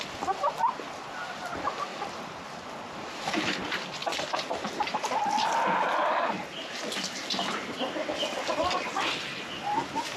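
Backyard chickens clucking, with a longer, louder call about five and a half seconds in.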